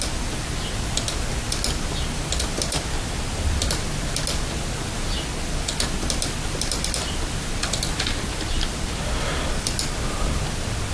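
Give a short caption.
Scattered clicks from a computer keyboard and mouse while editing a 3D mesh.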